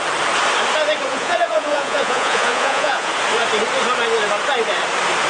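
A man speaking Kannada steadily over a loud, even hiss of background noise.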